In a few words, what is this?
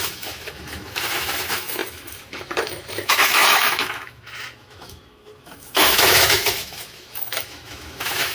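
coin pusher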